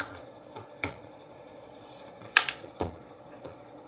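Handling noise from oscilloscope probe leads and a BNC connector being fitted at the scope's input: four sharp clicks and knocks, the loudest about two and a half seconds in.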